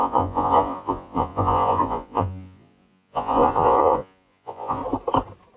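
Grey squirrel scrabbling over the camera's protective case, its claws scraping and knocking on the housing in several short flurries. The sound is muffled and close, as if heard underwater, because it comes through the sealed case.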